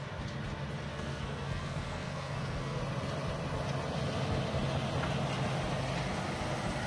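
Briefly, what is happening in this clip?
Diesel engine of a large four-wheel-drive tractor working under load as it pulls a heavy harrow through stubble, with the rush of the harrow and tyres over the ground.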